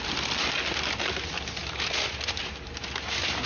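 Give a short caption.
Masking paper crinkling and rustling in irregular crackles as it is handled and pulled back, with masking tape being peeled away.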